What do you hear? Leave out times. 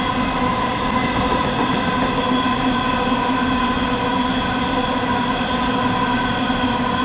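Empty coal hopper wagons rolling past at speed: a loud, steady rumble of wheels on rail, with a whine of several held tones over it.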